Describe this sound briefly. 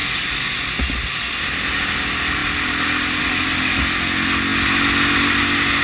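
Honda CB250RS single-cylinder four-stroke engine on the move. Its revs climb and fall again and again as it pulls out of bends and shifts gear.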